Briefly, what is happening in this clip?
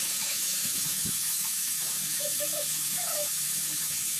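Paneer cubes frying in hot oil in a pan on a gas stove: a steady sizzle with a few scattered light clicks.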